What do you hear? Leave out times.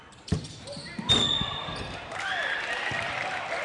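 Basketball game sounds in a gym: the ball bouncing on the hardwood floor, with scattered crowd and bench voices.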